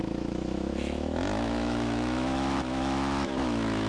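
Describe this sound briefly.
Yamaha Raptor 700R quad's single-cylinder engine running hard on the throttle, its pitch climbing and dropping back again and again.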